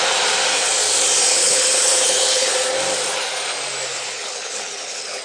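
DeWalt chop saw running at full speed, its router speed controller turned all the way up, cutting through 3/4-inch metal pipe with a loud high whine and grinding for about two seconds. About halfway through it is switched off and the whine falls steadily as the blade spins down.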